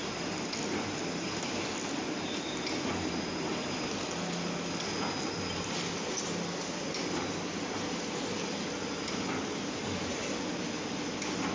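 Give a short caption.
Automatic single-roll toilet paper flow-wrapping machine running: a steady mechanical clatter with frequent light clicks and a thin, steady high whine.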